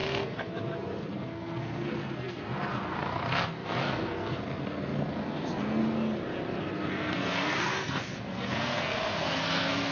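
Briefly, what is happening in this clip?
Off-road race vehicles' engines running on the dirt course, several at once, their pitch rising and falling as they rev and back off.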